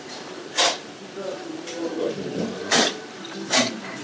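A man eating a piece of beef: chewing, with three short, sharp noises, about a second in, near three seconds and just before the end.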